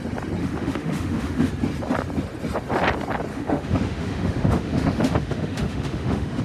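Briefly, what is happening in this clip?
Freight train of loaded bulkhead flatcars rolling past close by: a steady rumble of wheels on rail with clickety-clack over the joints.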